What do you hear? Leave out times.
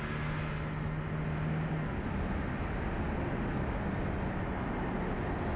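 Car on the move: steady tyre and road rumble that eases a little as it slows.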